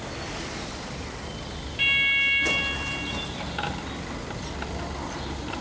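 A single steady ringing signal tone, lasting about a second and then fading, of the kind a dressage judge sounds to tell the rider to begin the test.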